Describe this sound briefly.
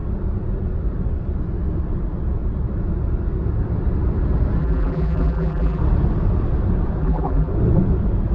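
A car driving at road speed, heard from inside the car: a steady low rumble of tyres and engine, with a few light bumps.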